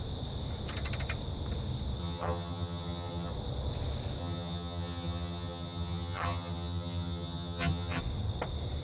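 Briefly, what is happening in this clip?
A steady, high-pitched insect chorus over a low rumble, with scattered sharp clicks and knocks, some coming in quick short runs.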